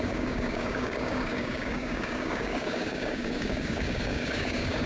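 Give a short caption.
Wind rushing over the microphone with rolling tyre rumble from a bike moving along a trail.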